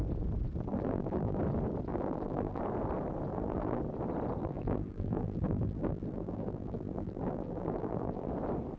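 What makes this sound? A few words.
wind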